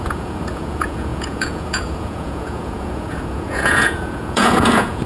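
Light metal clinks and a brief clatter of automatic-transmission clutch parts being handled as the return-spring retainer is lifted off the drum in a spring compressor. A few faint ticks come first, then a louder clatter near the end.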